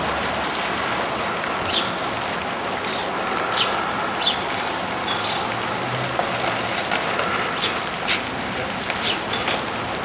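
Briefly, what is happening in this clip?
Outdoor ambience with scattered short, high bird chirps and a few sharp clicks over a steady hiss.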